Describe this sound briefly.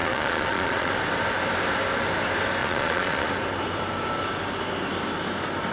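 Fibre batting machine running, laying a web of white fibre onto a conveyor.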